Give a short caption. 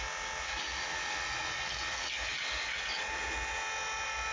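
Scale RC hydraulic excavator running with a steady electric whine from its pump motor while it digs.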